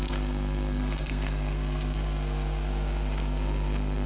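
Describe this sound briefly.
Steady electrical mains hum, the loudest sound, with scattered small clicks and smacks of fried rice being mixed by hand on a plate and chewed.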